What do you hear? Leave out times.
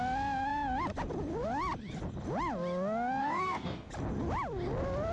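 Brushless motors and props of a 5-inch FPV freestyle quadcopter whining, the pitch swinging up and down with the throttle: quick blips and dips.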